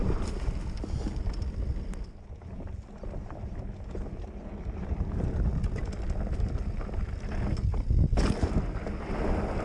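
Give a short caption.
Mountain bike being ridden on a dirt trail, heard from a camera on the rider: wind rushing over the microphone and tyres rolling.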